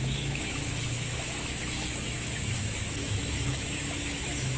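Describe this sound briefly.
Water splashing as a long-handled hand net is swept through a shallow muddy pond.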